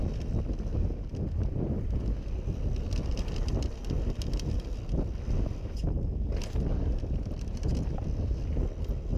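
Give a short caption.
Yeti SB6 mountain bike rolling down a dirt trail: a steady rumble of tyres on dirt and wind buffeting the microphone, with frequent sharp clicks and rattles from the bike.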